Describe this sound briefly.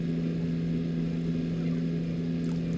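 Diesel engines of tracked excavators running steadily at constant speed, a deep even drone with an occasional faint click or knock.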